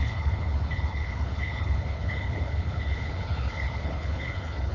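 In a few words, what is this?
locomotive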